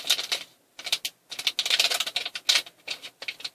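Clear plastic bag holding a rubber wristband crinkling as it is handled: a run of quick crackles and rustles, with brief pauses about a second and one and a half seconds in.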